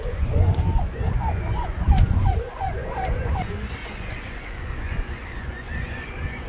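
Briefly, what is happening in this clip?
Birds calling outdoors.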